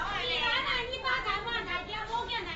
竹東中央市場, Zhudong Township - Walking through the market
Walking through the market, motorcycle
17 January 2017, 11:45